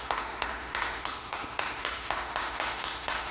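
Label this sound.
hand clapping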